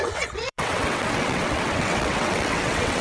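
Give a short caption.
A splash into a pool with excited voices.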